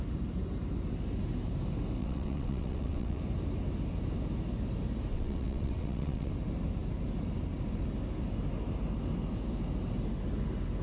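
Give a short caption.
Light aircraft's propeller engine droning steadily, heard from on board the plane.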